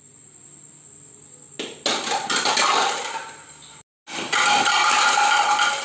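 A ball hitting a tower of plastic stacking cups, and the cups clattering down and rolling on a tiled floor. This happens twice, with a short break between.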